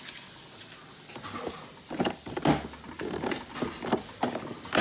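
Plastic Craftsman stacking tool box organizer being handled: low rattling and knocking of its case and bins, then two sharp clicks a little over two seconds apart.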